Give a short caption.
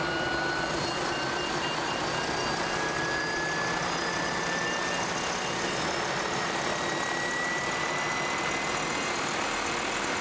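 Turbine tour helicopter heard from inside the doorless cabin, spooling up on the pad.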